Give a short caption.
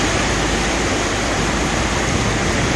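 Floodwater rushing against the front of a jeep as it drives through deep water, a steady churning wash.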